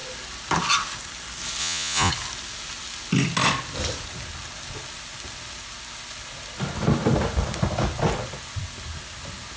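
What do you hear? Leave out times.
Scrambled eggs and chorizo sizzling in a nonstick frying pan while a metal fork stirs and scrapes them, with frequent sharp taps of the fork against the pan.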